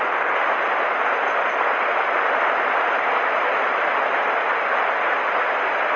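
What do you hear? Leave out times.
Mountain stream rushing steadily over a small rocky cascade.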